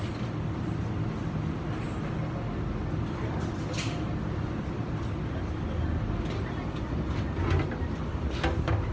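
Water refill vending machine running with a steady low hum while it fills a large plastic water bottle, with a few sharp clicks and knocks from the coin slot and the bottle compartment, the loudest past the middle.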